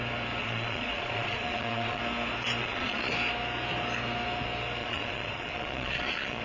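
Steady low machine hum, like a fan or appliance running, with two sharp clicks about two and a half seconds in and a few soft ticks near the end.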